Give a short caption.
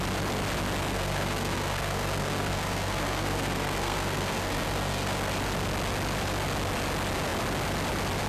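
Legal Eagle ultralight's engine and propeller running steadily in cruise flight, very loud and close, under a constant rush of air noise.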